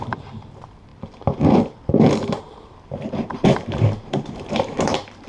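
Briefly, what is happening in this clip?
Clear plastic wrap and packing tape on a cardboard parcel being slit and torn open, crinkling and crackling in irregular bursts with sharp scrapes and pulls.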